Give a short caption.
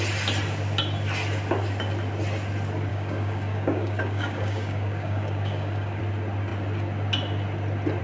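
Wooden spoon stirring chopped bottle gourd and vegetables in a cooking pot: soft squishing with a handful of sharp knocks of the spoon against the pot.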